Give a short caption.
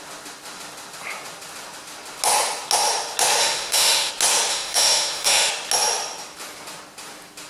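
A small hammer tapping a steel workpiece down in a milling-machine vise, seating it against the 3D-printed soft jaws.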